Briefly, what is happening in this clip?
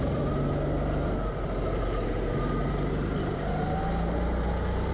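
Go-kart running at speed.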